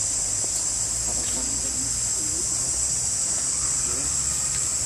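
Steady high-pitched drone of an insect chorus, unbroken and even, with faint distant talking underneath.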